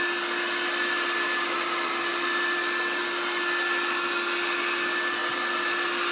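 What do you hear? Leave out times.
Handheld hair dryer running steadily on its low setting: an even rush of air with a constant motor whine.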